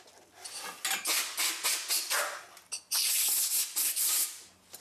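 Hand-sanding the edge of a homemade water-cooled Briggs & Stratton cylinder head: quick back-and-forth scratching strokes of abrasive on the head, in short runs, stopping about four and a half seconds in.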